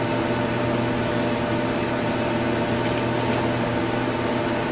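Treadmill motor running steadily at about 625 RPM: an even hum made of several steady tones over a light hiss.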